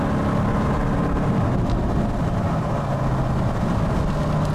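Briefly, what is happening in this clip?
Car interior noise while driving in rain.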